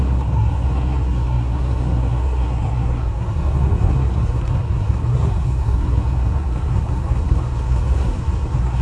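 1956 Triumph T110's 650 cc parallel-twin engine running at low revs, near idle, its note changing about three and a half seconds in.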